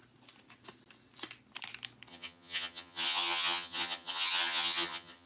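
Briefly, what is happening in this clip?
Foil trading-card pack being torn open and its wrapper crinkled, in three bursts.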